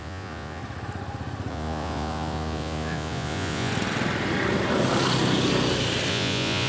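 A small engine running, its fast pulsing growing steadily louder over several seconds.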